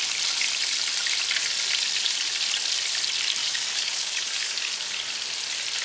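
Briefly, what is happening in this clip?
Breaded chicken strips deep-frying in 375-degree oil in a turkey-fryer pot: a crackling sizzle.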